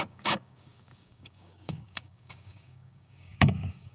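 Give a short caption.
Cordless drill/driver driving the mounting screws of a marine speaker into a fibreglass panel.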